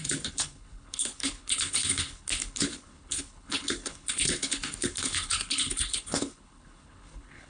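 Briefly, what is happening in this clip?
Typing on a computer keyboard.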